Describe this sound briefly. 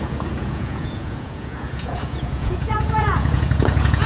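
Cricket players' voices calling across the field.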